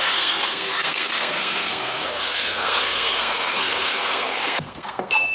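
Water spraying from a hand-held hose nozzle onto a dog's wet coat during a bath, a steady hiss that cuts off suddenly near the end.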